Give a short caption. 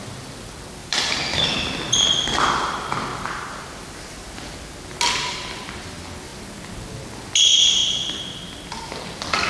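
Badminton rally in a sports hall: a string of sharp racket-on-shuttlecock hits, each echoing off the hall.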